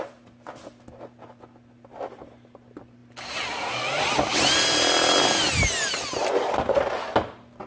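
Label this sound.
drill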